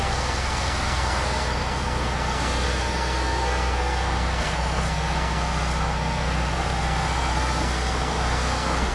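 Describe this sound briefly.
Large charter fishing boat's engine running, a loud, steady low hum at an even pitch.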